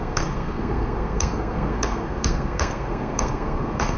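About seven separate sharp clicks from a computer keyboard or mouse, spaced irregularly about half a second apart.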